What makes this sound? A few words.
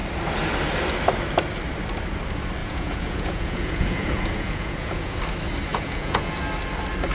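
wire handling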